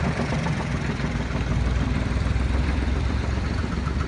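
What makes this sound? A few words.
tractor engine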